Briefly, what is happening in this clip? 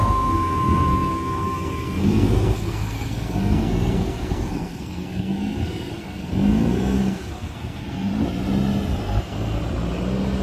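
4x4 pickup engine revved again and again in deep soft sand.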